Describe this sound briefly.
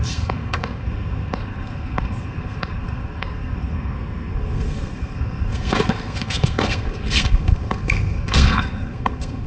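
Tennis balls struck by rackets and bouncing on the court during rallies.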